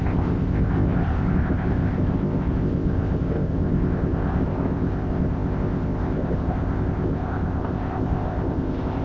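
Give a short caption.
Steady low rumble of a moving vehicle, with wind buffeting the microphone.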